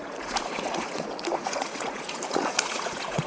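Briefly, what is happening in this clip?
A hooked cutthroat trout splashing at the surface near the bank as a spinning reel is wound in: a run of irregular small splashes and clicks over a steady river hiss.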